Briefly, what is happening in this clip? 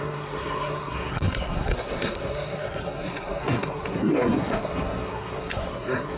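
Handling noise on a workbench.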